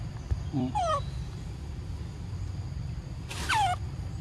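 Macaque calling: two short calls, about three seconds apart, each sliding down in pitch.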